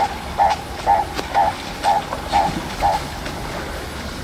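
An animal's call: a short, mid-pitched note repeated evenly about twice a second, stopping a little past halfway.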